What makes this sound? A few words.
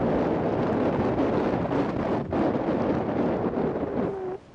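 wind noise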